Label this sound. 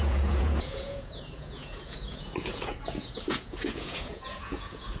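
dog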